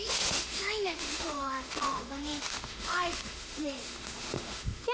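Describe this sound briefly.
Footsteps of people walking outdoors, in a steady run of soft steps, with quiet talking in the background.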